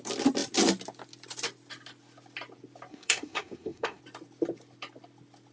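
Irregular clicks, taps and scrapes as a ribbed plastic dust-collection hose is handled and fitted to a jointer's dust port, with no machine running.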